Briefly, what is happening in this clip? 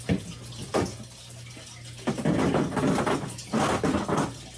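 Tap water running and a steel saucepan being filled for boiling eggs, with irregular knocks and clinks of eggs and cookware.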